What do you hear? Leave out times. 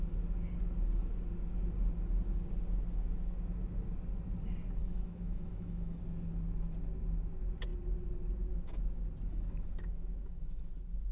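Dodge Power Wagon pickup driving slowly in four-low, heard from inside the cab: a steady low engine and drivetrain rumble.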